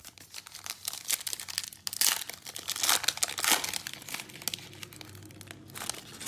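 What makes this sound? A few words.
card pack wrapper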